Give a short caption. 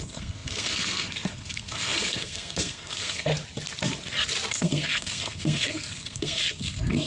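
Washed rice being tipped from a large aluminium bowl into a pot of boiling water, splashing and sloshing, with repeated clinks and knocks as a long metal ladle scrapes the rice out against the bowl and pot rim.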